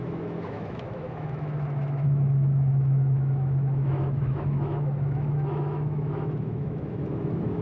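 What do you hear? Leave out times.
Turbocharged Hyundai Tiburon 2.0-litre four-cylinder engine running hard on track, heard from inside the cabin over road and wind noise.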